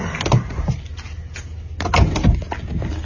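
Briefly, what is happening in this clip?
A pickup truck's door latch and lock being worked: several sharp clicks and knocks as someone tries again to open the locked door.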